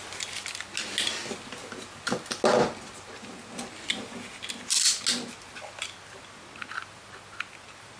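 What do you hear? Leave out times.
Hands opening the small plastic case of an RC car engine sound module: scattered clicks and knocks of plastic parts set down and prised apart.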